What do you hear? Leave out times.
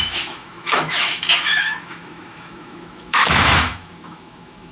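Handling of a door's lever handle: a few soft knocks and rattles.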